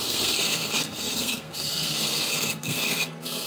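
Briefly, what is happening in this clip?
Wood being worked on a spinning lathe.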